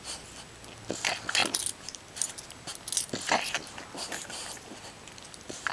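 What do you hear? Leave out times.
French bulldog and kitten play-fighting, the kitten biting at the dog's face and neck.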